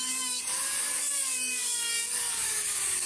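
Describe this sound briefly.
Electric hand planer running and cutting wood in repeated strokes.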